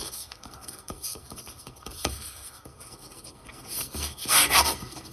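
A Pentel Rolling Writer's plastic tip writing on paper: faint, short scratchy strokes of handwriting, then a longer, louder stroke about three-quarters of the way through.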